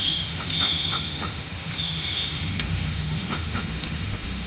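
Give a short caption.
Fish being scaled and cut on a boti blade, with scattered scraping clicks.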